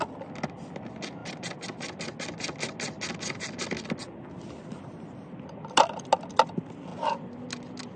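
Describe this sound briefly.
Socket ratchet clicking fast in short runs as the seat belt's floor anchor bolt is unscrewed.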